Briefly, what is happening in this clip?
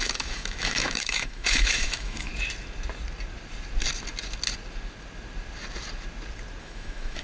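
Rotted wooden roof beams and roof covering of a 2010 Coachmen RV being pulled and broken apart by hand, the wood rotted out by a leaking roof. The sound comes in several noisy bouts with a few sharp cracks between.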